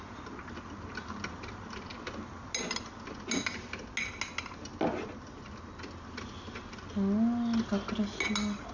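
A metal teaspoon clinking against glass, as milk foam is scooped from a glass jug and spooned onto a glass mug of coffee. There are a handful of sharp, irregularly spaced clinks.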